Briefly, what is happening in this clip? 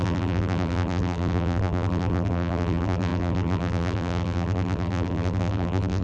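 Big Dog Mastiff chopper's S&S 117-cubic-inch V-twin running at a steady cruise while riding, with wind rushing over the handlebar-mounted microphone.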